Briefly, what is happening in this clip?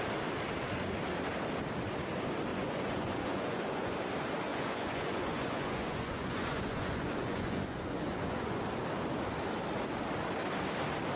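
Waves of a rough sea breaking on the shore, a loud, steady wash that swells and eases, with wind blowing on the microphone.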